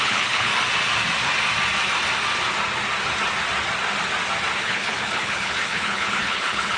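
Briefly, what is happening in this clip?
H0-scale model train running on the layout's track: the steady whir of the locomotive motor and the hiss of the wheels rolling on the rails.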